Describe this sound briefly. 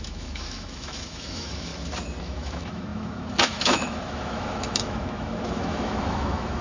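Scattered sharp knocks and clinks of broken artwork debris being handled and tossed about.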